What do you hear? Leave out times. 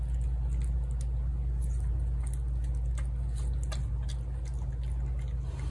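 A cat eating wet food from a plate: soft, scattered clicks of chewing and licking over a steady low hum.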